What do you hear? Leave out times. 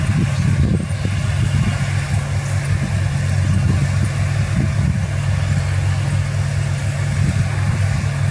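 Claas combine harvester's diesel engine running steadily, a continuous low drone, with the grain unloading auger engaged and pouring paddy into a trailer.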